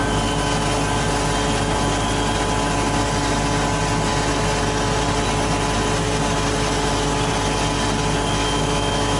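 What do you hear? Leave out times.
Diesel engine and hydraulics of a crawler-mounted hydraulic piling rig running steadily, with a steady high whine above the engine note.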